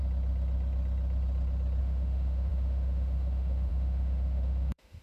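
Doosan mini excavator's diesel engine running steadily, heard from inside the cab as a loud, even hum with the bucket held still. It cuts off abruptly about four and a half seconds in.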